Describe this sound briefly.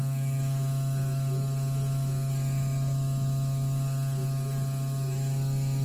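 Spindle motor of a DIY Arduino-controlled, 3D-printed CNC engraver running steadily while its pointed engraving bit cuts into a plastic card: an even low hum with a long string of higher overtones and a hiss above.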